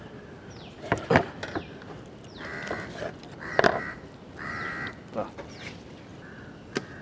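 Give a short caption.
Crows cawing several times, with a few sharp knocks of a knife against a wooden cutting board as raw chicken is cut off the bone.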